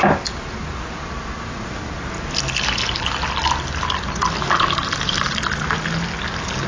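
Milky spiced tea poured from a kettle into a porcelain cup, splashing and bubbling as the cup fills, starting about two and a half seconds in. A single sharp click shortly after the start is the loudest sound.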